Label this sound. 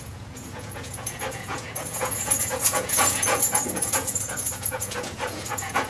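dog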